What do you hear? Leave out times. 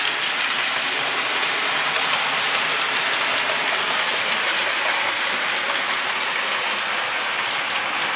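Model railway train, a model of the BR B1 steam locomotive 61003 hauling its coaches along the layout track: a steady hiss and rumble of wheels and motor running, with occasional faint clicks.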